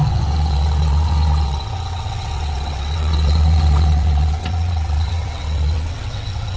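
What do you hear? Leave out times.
A rock crawler's engine runs low and labouring as the vehicle climbs over boulders, with the throttle worked up and down.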